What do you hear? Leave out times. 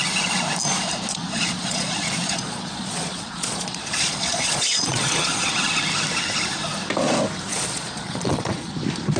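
Spinning reel being cranked during a jig retrieve, giving a steady squeaky whine, with a few sharp knocks along the way.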